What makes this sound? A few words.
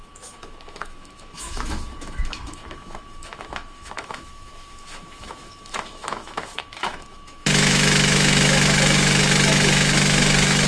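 sewing machine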